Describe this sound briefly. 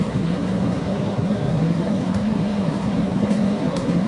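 Mercedes-Benz O500LE city bus under way, heard from inside the passenger cabin.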